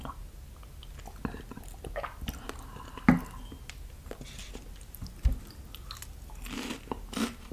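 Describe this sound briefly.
Close-miked chewing of Voortman sugar-free lemon wafer cookies: soft crunches and mouth clicks.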